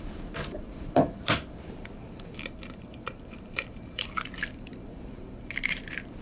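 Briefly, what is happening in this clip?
An egg cracked on the rim of a glass measuring jug.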